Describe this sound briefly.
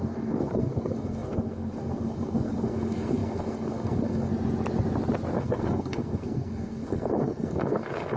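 A fishing boat's motor humming steadily, with gusts of wind on the microphone and rushing water along the hull coming and going in several surges.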